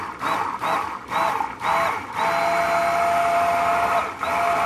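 Stick (immersion) blender blending a small cup of thick soap batter with colorant. Its motor whines in about five short pulses over the first two seconds, then runs steadily, with one brief break about four seconds in.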